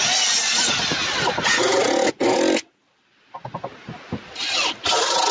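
Cordless drill driving deck screws into wooden siding boards: the motor runs for a couple of seconds as the screw grinds into the wood, then after a pause runs in two shorter bursts.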